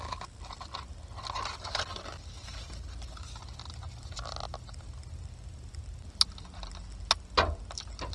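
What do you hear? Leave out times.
Paper food wrapper rustling and being handled inside a car, with scattered sharp clicks and crackles over a steady low hum.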